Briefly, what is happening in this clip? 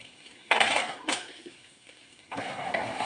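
Vegetables frying in hot oil in an aluminium pressure-cooker pot, a steady sizzle with a spatula scraping and clinking against the metal as they are stirred.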